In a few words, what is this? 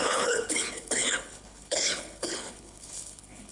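cough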